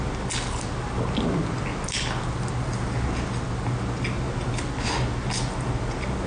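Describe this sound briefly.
Close-miked chewing of soft layered cream cake.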